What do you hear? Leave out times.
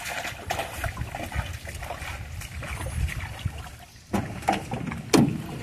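Water splashing and trickling.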